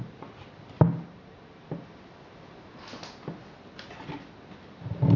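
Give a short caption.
Handling noise from a wooden root lamp being turned and set down by hand: scattered knocks and brief rustles.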